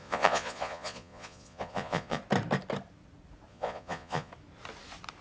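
Plastic CD jewel cases clicking and clattering as they are flipped through quickly in a stack, followed a little after three and a half seconds in by a few separate clicks as a corded desk telephone is handled.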